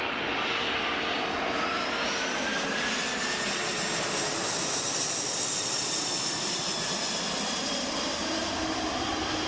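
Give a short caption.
Four CFM56 turbofan engines of an Airbus A340-300 on final approach for landing: a steady jet roar that grows louder as the airliner passes low overhead.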